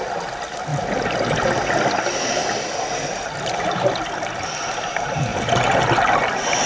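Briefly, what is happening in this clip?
Scuba regulator breathing underwater.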